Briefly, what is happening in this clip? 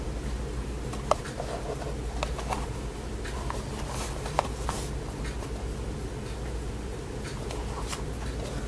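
A small black gift box being handled: faint rubbing and scattered light taps over a steady low hum.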